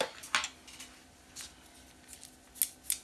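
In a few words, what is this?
clicks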